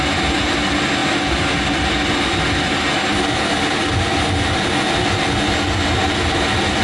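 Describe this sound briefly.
Vacuum cleaner running steadily, its hose nozzle held against a drywall ceiling to catch dust as a keyhole saw cuts a hole.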